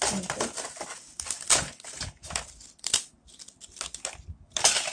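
Crisp fried papdi (wheat-flour crackers) crackling and crunching in irregular bursts as a hand picks through and presses them in a steel plate. The crackle is the sign that they are fried fully crispy.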